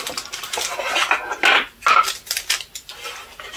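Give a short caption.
Hands handling paper packaging on a desk: earring cards, kraft paper envelopes and small cardboard boxes rustling, sliding and tapping in irregular clicks and rustles.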